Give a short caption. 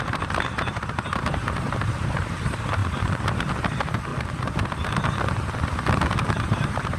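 Steady road and wind noise of a car driving along, heard from inside the cabin.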